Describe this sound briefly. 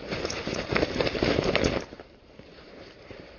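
Rustling and crackling of a paragliding harness and its fabric being handled and lifted close to the microphone, with snow crunching.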